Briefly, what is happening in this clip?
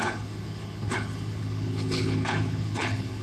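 A steady low mechanical hum throughout.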